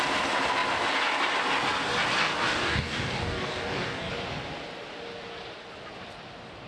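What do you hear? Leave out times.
Medical helicopter lifting off and flying away.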